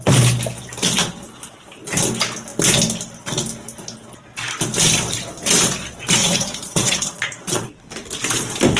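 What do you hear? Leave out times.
Water scooped up with a plastic jug and poured over the lid and into the tub of a twin-tub washing machine, splashing in repeated, irregular pours.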